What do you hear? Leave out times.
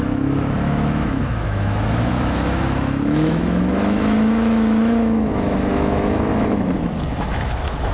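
Duramax diesel pickup engine idling.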